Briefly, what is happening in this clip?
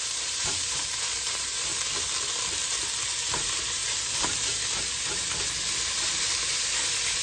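Ground beef sizzling as it fries in a nonstick pot, a steady hiss, while a silicone spatula breaks it up with scattered scrapes and taps against the pan.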